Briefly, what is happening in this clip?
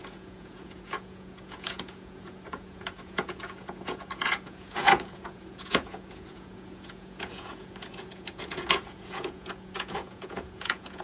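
Scattered light clicks and taps, irregular and of varying strength, from small parts being handled while fitting retractable landing gear into a foam RC jet, over a faint steady hum.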